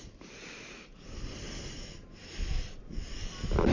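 A person breathing hard and fast close to the microphone, in quick, even breaths with short pauses between them. Near the end a sudden loud rush of wind noise cuts in.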